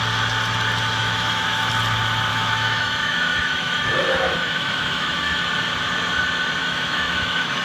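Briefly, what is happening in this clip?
Vertical milling machine cutting aluminium: a steady whine of several held tones over the noise of the cutter in the cut.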